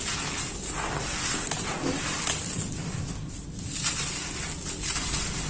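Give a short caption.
Hands crushing and crumbling dry red dirt clods into loose, gritty soil: a continuous crunching and crackling with many irregular small crackles.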